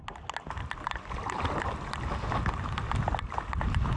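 Irregular sharp taps, several a second, of raindrops hitting the camera and the plastic kayak, over a steady low rumble of wind on the microphone and a paddle working in shallow floodwater.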